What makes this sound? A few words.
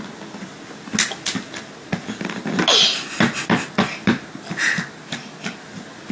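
hand claps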